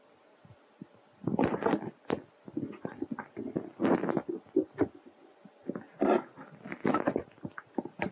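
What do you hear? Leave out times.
Close-up eating sounds of a baby macaque: irregular bursts of chewing, lip-smacking and fruit being handled, with sharp little clicks.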